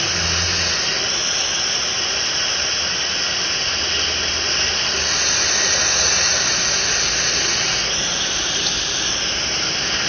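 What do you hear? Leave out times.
A clip recorded on a 4th-generation iPod Touch with its Wi-Fi turned off, played back through the iPod's speaker.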